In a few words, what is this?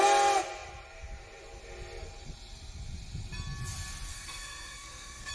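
steam whistle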